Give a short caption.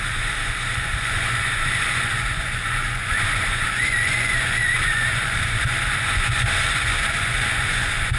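Skis sliding and scraping over packed, groomed snow: a steady hiss, with wind rumbling on the microphone.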